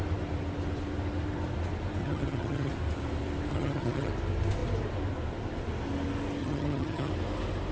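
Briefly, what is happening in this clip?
Scania K230UB city bus heard from inside near the front, its five-cylinder diesel running at idle at the stop with a couple of sharp clicks.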